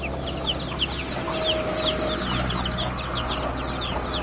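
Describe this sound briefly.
Chickens clucking, with a dense run of short, high, quickly falling peeps throughout.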